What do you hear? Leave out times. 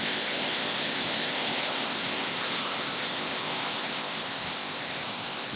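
Small creek waterfall splashing over rocks into a pool.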